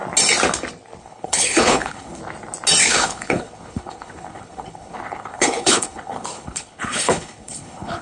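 Spatula scraping and clinking against a pan while stir-frying cauliflower and potato pieces in oil, in irregular strokes about a second apart.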